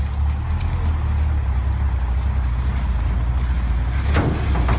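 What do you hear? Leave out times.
Steady low rumble of wind on the microphone over a hiss of moving water.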